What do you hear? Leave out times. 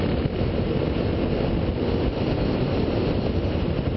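Steady wind rush on a motorcycle-mounted action camera's microphone at road speed, with the motorcycle's engine running steadily at cruise underneath.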